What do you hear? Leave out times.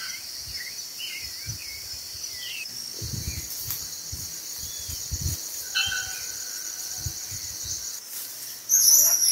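Forest ambience: a steady high insect drone with many short bird chirps and calls over it, and scattered low bumps.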